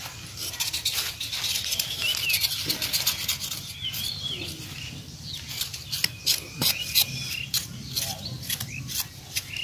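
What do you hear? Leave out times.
Small knife peeling raw potatoes by hand: a quiet run of short scraping strokes as the blade shaves off the skin.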